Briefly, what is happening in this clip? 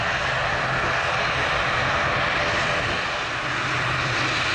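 Airliner's engines running steadily as it taxis, a constant drone with a faint high whine.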